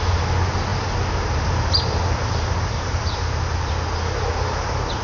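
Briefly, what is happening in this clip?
Outdoor ambience in an overgrown garden.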